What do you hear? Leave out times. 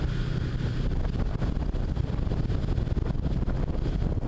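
Snowmobile engine running under way, a steady drone mixed with wind and track noise.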